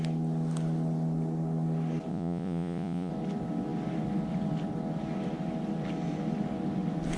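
Boat motor running steadily at an even pitch; its lowest tones drop away about one and a half seconds in, leaving a lighter, steady hum.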